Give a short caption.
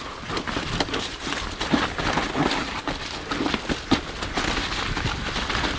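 Full-suspension mountain bike descending a wet, muddy trail: a steady low rumble with many sharp knocks and rattles as the tyres and frame hit roots and ruts.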